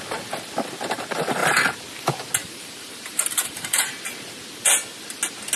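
Irregular light clicks and knocks, about a dozen of them at uneven intervals, with a short rustle about one and a half seconds in and the sharpest knock about five seconds in.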